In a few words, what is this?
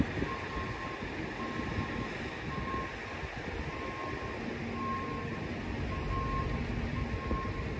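reversing alarm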